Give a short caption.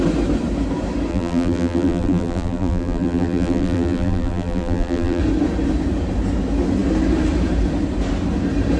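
Freight train of tank cars and covered hoppers rolling past close by on the adjacent track: a steady, loud rumble of steel wheels on the rails that carries on without a break.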